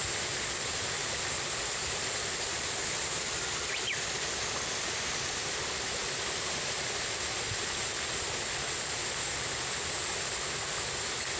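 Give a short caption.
Steady rushing of a river's current.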